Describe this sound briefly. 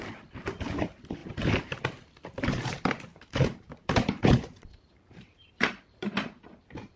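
Handling noise from unpacking a styrofoam box: a quick run of scraping, tearing strokes as the packing tape is cut and pulled off.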